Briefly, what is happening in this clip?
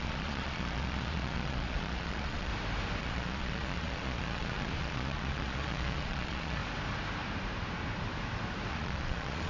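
Steady hiss of traffic, tyres running through water on flooded streets below.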